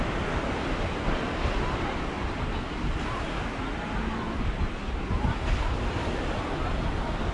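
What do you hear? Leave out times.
Small waves washing onto a sandy beach, with wind buffeting the microphone in a steady low rumble.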